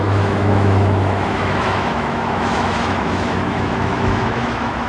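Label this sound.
car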